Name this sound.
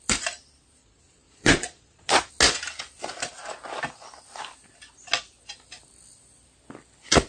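knocks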